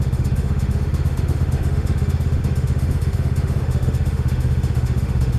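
Suzuki GS500E's air-cooled parallel-twin engine running steadily at an even speed while the motorcycle is ridden.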